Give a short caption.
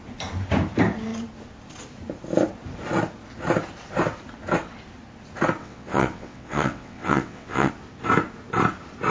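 Scissors snipping through cotton fabric, trimming a garment's seam allowances: a few uneven cuts.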